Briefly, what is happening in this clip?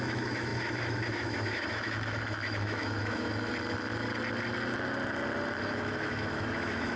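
Haynes Roadster kit car's 1.8-litre engine running hard on track, heard from the open cockpit: the revs climb and drop again and again as it accelerates and backs off.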